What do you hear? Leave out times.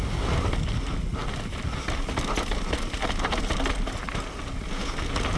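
Wind rushing over an action-camera microphone on a downhill mountain bike at speed, with the tyres rolling over dirt and gravel and the bike rattling through a string of knocks over the bumps.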